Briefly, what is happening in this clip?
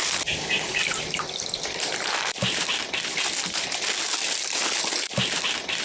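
Clear plastic bag crinkling and rustling in irregular crackles as it is drawn over a seed pot and its mouth gathered and tied shut.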